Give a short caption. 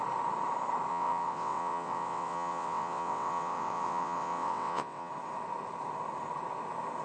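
Steady, even background noise with no distinct source.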